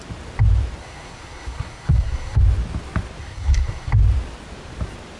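Six or seven short, dull knocks with light clicks on top, from handling in a plastic kayak while working a fishing rod and reel.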